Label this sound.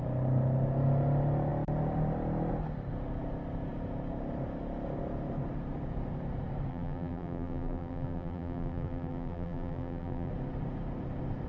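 motorcycle engine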